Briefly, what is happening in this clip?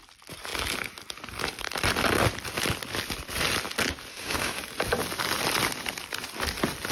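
Plastic bubble mailer being handled and torn open, crinkling and rustling throughout, with a few sharp louder crackles and tears. Paper packing slip rustling and a cardboard box being handled among it.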